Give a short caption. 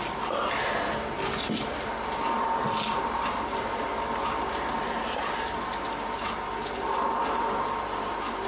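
Hands rolling raw minced-beef mixture into balls and coating them in flour: soft squishing and rubbing.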